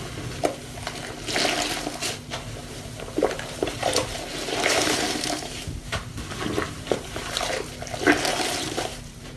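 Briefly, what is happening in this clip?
Soapy foam sponges squeezed and rubbed by hand in a sink of sudsy water.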